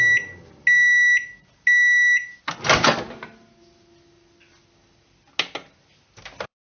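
Microwave oven stopping: its running hum winds down, it gives three even beeps about a second apart, and then the door latch pops open with a loud clunk. A faint tone and two small clicks follow near the end.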